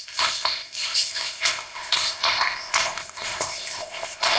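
Macaque chewing and handling food: soft, irregular clicks and crackles, with a louder cluster near the end.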